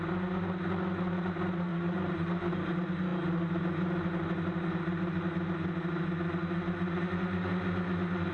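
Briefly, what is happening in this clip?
Electric motors and rotors of a small remote-controlled camera helicopter, heard from on board: a loud, steady whir at a constant pitch while it hovers.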